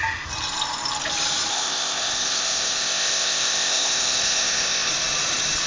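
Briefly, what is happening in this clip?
A low steady hum.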